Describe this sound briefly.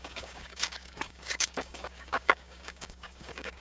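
Wooden jig parts and a wooden blank being handled and set down on a metal saw table.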